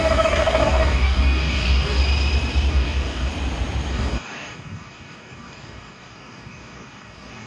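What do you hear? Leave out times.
Heavy flatbed truck's diesel engine rumbling as it drives past and away.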